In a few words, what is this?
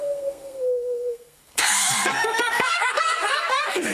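laughter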